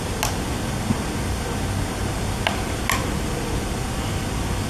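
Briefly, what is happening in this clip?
Buttons on an e-bike LCD-001 display being pressed to step through its settings: about twenty sharp clicks at irregular intervals, some in quick pairs, over a faint steady room hum.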